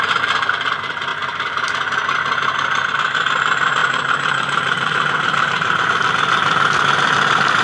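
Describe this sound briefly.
Class 50 diesel engine sound from a model locomotive's DCC sound decoder, playing through a small EM1 speaker and bass speaker as the model runs.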